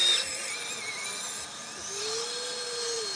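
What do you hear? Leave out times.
Radio-controlled toy excavator's electric motors and gearboxes working the boom, arm and bucket. Each movement is a short motor whine that rises and falls in pitch, repeated over and over with brief pauses, with a rattly gear chatter.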